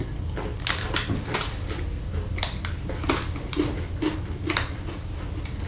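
Chewing of a peanut butter Twix bar: scattered soft clicks and crackles, about eight over a few seconds, over a steady low hum.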